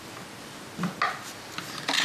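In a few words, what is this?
carving tool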